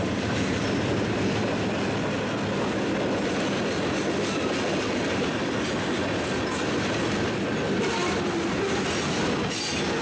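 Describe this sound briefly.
A CSX diesel freight train sounding its air horn in a long, long, short, long pattern, the grade-crossing signal.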